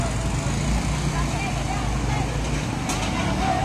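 Steady rush of floodwater flowing across a road, with a vehicle engine running low underneath and faint distant voices.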